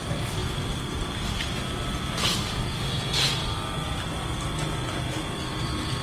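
Small omni-wheel robot driving across a tiled floor: a steady motor hum with a constant high whine, and two short hissing bursts a second apart around the middle.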